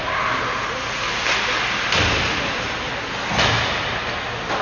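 Ice hockey game in an arena: a steady din of play and crowd, broken by about three sharp thuds and slams a second or so apart.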